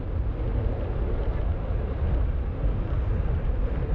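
Motorcycle riding along at a steady speed: a loud, even rush of engine and wind noise with a heavy low rumble.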